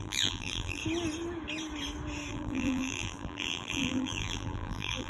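Parrot squawking in a run of short, harsh calls, two or three a second, each dropping in pitch.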